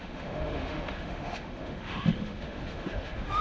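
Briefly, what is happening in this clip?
Wind rumbling on the microphone.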